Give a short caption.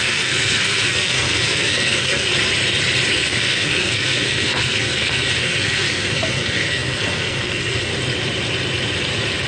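Egg curry gravy sizzling steadily in a frying pan on a gas stove.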